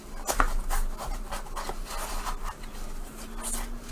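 A card box being slid out of its sleeve by gloved hands: faint scraping and rubbing, with a few light clicks, the sharpest about half a second in.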